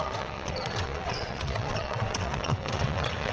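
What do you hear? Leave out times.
Basketball game on a wooden gym floor: the ball bouncing and players' feet hitting the court, with indistinct voices calling out throughout.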